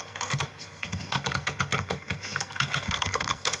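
Typing on a computer keyboard: an irregular run of quick keystrokes with short pauses between bursts.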